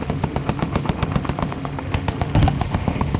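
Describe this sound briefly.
Fireworks barrage firing in rapid succession.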